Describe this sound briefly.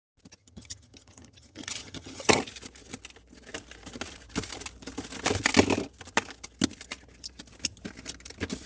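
Hands breaking and clearing ice off an iced-up freezer evaporator coil: irregular scraping, rustling and sharp clicks of ice and metal fins.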